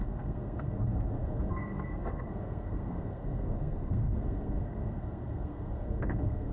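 A car driving, heard from inside the cabin: a steady low rumble of engine and tyre noise on the road, with a few faint ticks and one sharp knock near the end.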